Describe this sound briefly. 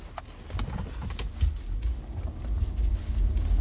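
Car heard from inside the cabin.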